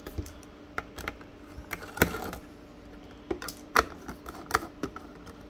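Screwdriver backing small screws out of the back cover of a controller housing: irregular light clicks and ticks of the driver tip and screws, with sharper clicks a little over one and a half seconds in and again about three and a half seconds in.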